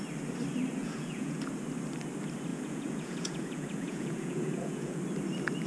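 Steady low wind rumble on the microphone, with short falling bird chirps every so often.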